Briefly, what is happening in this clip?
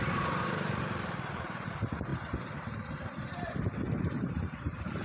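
Motorcycle engine running as the bike is ridden along, heard from the pillion seat, with a heavy, fluctuating rumble of road and air noise.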